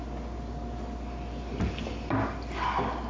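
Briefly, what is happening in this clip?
Serving spoon clinking and scraping against a ceramic serving bowl and plates as food is dished out.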